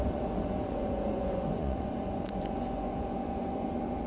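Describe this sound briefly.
Cabin sound of a Renfe Cercanías electric commuter train running: a steady motor hum over a low rumble.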